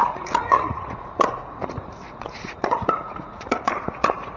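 Pickleball rally: a hard plastic ball popping off solid paddles and bouncing on the hard court, about ten sharp pops in quick succession.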